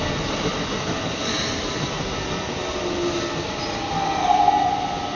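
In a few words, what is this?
train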